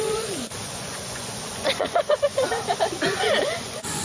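Young women's voices: a brief held vocal note, then, about two seconds in, a quick burst of laughter and high-pitched squeals. The steady rush of a waterfall sits underneath.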